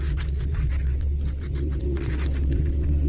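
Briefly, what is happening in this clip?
A small paintbrush scratching and dabbing on paper in quick, faint strokes, with some paper rustling, over a low steady hum.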